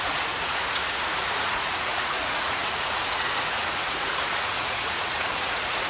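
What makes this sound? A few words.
river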